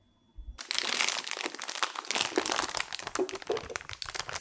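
Thin plastic of a disposable piping bag crinkling as the batter-filled bag is handled and lifted from the cup it stood in: a dense run of crackles that starts about a second in and stops just before the end.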